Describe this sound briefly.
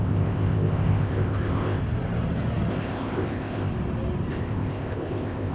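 City street traffic on a wet road.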